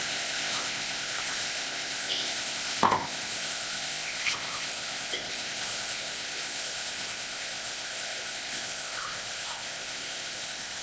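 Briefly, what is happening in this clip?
Tamarind-water puli kulambu in a steel pot on the stove coming to a boil: a steady hiss of the liquid heating and bubbling.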